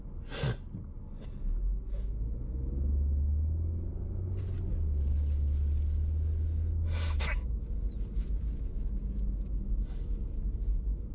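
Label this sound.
car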